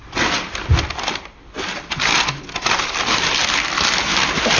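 Brown kraft packing paper being crumpled and rustled close to the microphone: a first stretch of crinkling, a short lull about one and a half seconds in, then steady crinkling.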